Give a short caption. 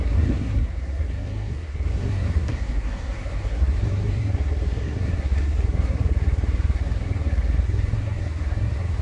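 Side-by-side UTV engine running steadily, heard from the cab while driving a dirt trail.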